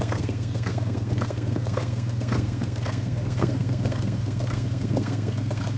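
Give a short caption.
Hoofbeats of three horses cantering together on a hard road, a steady rolling clip-clop. A steady low drone runs underneath.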